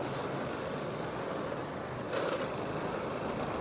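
A motorcycle running at road speed in traffic, its steady engine note mixed with wind and road noise, with a brief louder swell a little past halfway.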